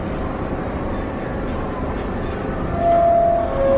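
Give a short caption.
New York City subway train standing at the platform with its doors open, its motors and ventilation giving a steady hum.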